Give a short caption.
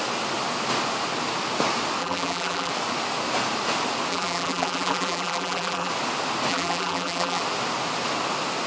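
Steady rush of a waterfall, an even roar of falling water with no let-up, with a few faint knocks now and then.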